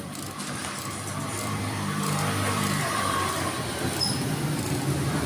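A motor vehicle engine running and growing steadily louder, with a few faint clicks right at the start.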